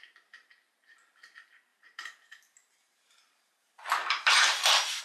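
Light metallic clinks and taps of hardware being handled, then, about four seconds in, a loud rough scraping noise as a provisionally mounted wooden board is worked off a wall.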